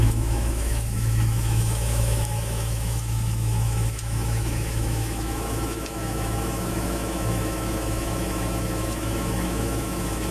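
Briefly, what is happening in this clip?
Fendt tractor engine running steadily under load, heard from inside the cab, while it pulls a disc harrow through stubble.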